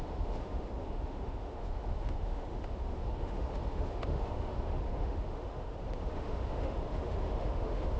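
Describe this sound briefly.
Airflow buffeting the camera microphone on a hang glider in flight.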